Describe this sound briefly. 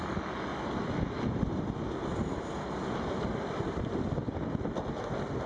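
Heavy diesel machinery working in a rock quarry: a wheel loader and rock trucks running alongside a mobile rock crusher, making a steady, dense drone with no single event standing out.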